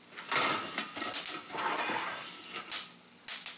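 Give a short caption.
Cashews and melon seeds sautéing in a little ghee in a non-stick pan, a quiet sizzle under bursts of a wooden spatula stirring and scraping them against the pan.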